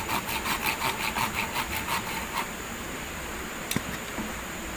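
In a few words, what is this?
machete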